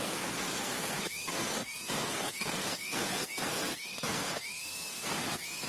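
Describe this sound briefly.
An angle grinder's cutoff wheel is cutting a new sheet-steel floor pan, a steady hissing grind of abrasive on metal.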